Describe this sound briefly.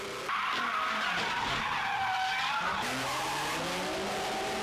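Drift cars sliding through a corner in a close group: engines revving up and down over the squeal and hiss of tyres skidding.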